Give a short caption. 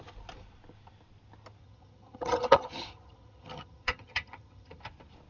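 Hand tools working bolts under a car: irregular metallic clicks and clinks.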